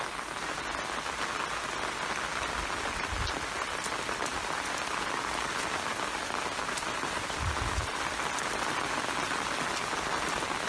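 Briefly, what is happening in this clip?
Steady rain falling on a wet, muddy field: an even hiss. A few dull low thumps stand out.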